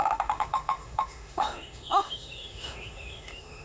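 A turkey gobbling: a quick rattling run of notes that slows and stops after about a second. Small birds chirp faintly afterwards.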